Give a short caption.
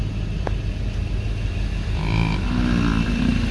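American bison grunting: a series of short, low, pitched grunts.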